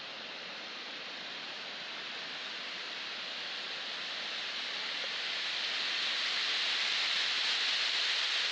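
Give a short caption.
Water discharging through a dam and churning as whitewater in the tailwater below.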